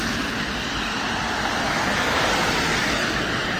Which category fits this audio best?
Sound effects > Vehicles